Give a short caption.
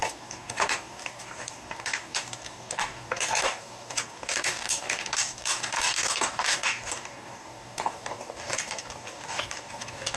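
Stiff clear plastic packaging crackling and clicking in the hands in irregular bursts as a starship model is pried out of its tight-fitting insert.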